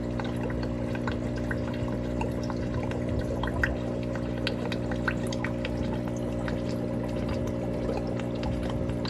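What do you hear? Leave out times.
Aquarium filter water trickling and bubbling, with many small drip-like pops over a steady low hum.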